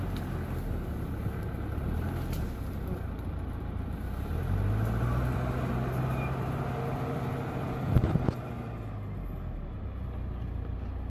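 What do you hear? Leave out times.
Crawler dozer's diesel engine running steadily.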